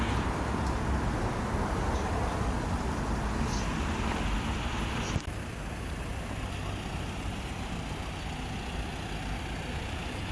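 Street traffic noise: a steady low rumble of vehicle engines and road noise. It cuts off abruptly about five seconds in and gives way to a slightly quieter, steady traffic hum.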